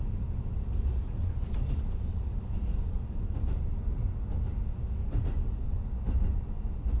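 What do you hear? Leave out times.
The KiHa 125 railcar's turbocharged Niigata DMF13HZ diesel engine pulls with a steady drone and a high whine.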